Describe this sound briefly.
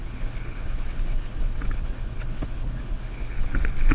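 Party boat's engine running steadily, a low drone with a few steady tones over it.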